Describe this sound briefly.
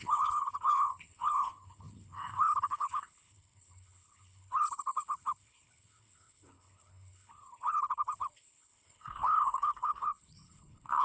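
Zebra dove (perkutut) giving its grating 'kerot' call: short, rapidly pulsed cooing phrases repeated in runs and singly.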